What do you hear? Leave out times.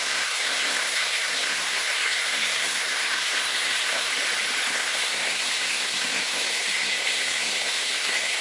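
Small waterfall pouring down rock and splashing into a shallow pool: a steady, even rush of falling water.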